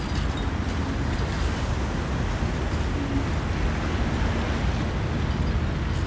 Brighton Marina, East Sussex, UK - Brighton Marina
light wind, fisherman working nearby. recorded on olympus ls11 with em272 clippy external mics.